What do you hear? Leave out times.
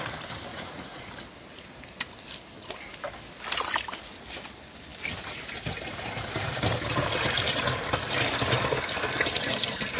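Water trickling and pouring, coming and going in uneven spells.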